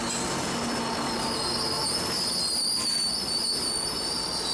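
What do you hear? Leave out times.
Metrolink diesel-electric passenger locomotives running at a station platform, a loud steady drone with a low hum throughout.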